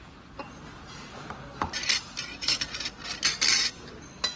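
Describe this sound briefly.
Metal cutlery clinking and scraping against a plate.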